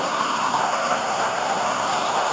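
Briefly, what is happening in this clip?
Flash-flood water pouring over a waterfall and churning below it.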